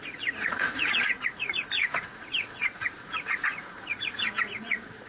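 Young broiler chickens peeping: many short, high, falling cheeps repeating steadily. A single sharp click sounds about half a second in.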